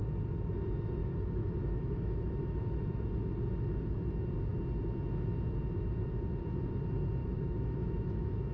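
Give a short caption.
Steady cabin noise of an Airbus A220 in flight, heard from a window seat beside the engine: a constant rumble of engine and airflow from its Pratt & Whitney PW1500G geared turbofans, with a thin, steady whine on top.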